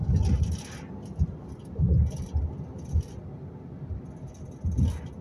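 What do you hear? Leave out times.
Handling noise on a phone microphone.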